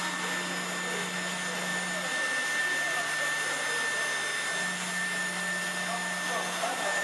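ATC CNC router running: a steady whir with a thin high whine throughout, and a lower motor hum that comes in twice, for about two seconds at the start and again for about three seconds near the end, as the spindle head travels across the table.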